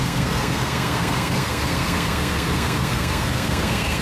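Steady, loud rushing noise with a low hum beneath it, unchanging throughout.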